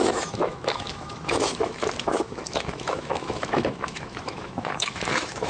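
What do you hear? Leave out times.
Close-miked eating of sauce-braised chicken: wet chewing and biting as meat is torn from the bone, a steady run of sharp mouth clicks with louder spells of biting now and then.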